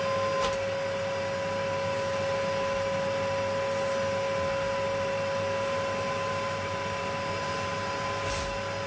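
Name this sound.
vacuum cleaner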